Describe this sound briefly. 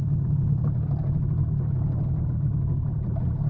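Yamaha 30 hp outboard motor running under way, a loud steady low drone.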